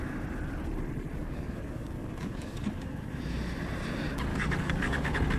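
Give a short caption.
KTM Duke 250's single-cylinder engine dying as it runs out of fuel, with low wind and road rumble as the motorcycle keeps rolling.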